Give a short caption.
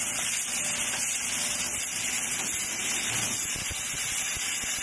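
Laser cutting machine cutting steel sheet: a steady hiss of assist gas blowing through the cutting head, with short spurts as it starts and stops between cuts.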